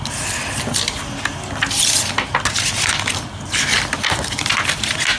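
Handling noise from a plastic Blu-ray case and its paper insert: scattered sharp clicks and short rustles at irregular moments.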